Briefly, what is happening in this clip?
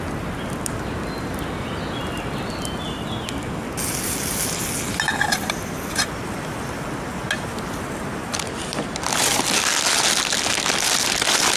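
Burger patties of ground meat frying in a pan over a campfire: patchy sizzling with a few sharp clicks.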